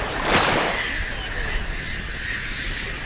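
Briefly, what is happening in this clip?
Steady rushing wind and water noise.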